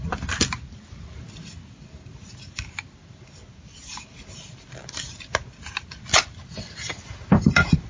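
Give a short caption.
Makiri knives with wooden handles being picked up and put down: scattered light clicks, taps and rubs of steel blades and wooden handles.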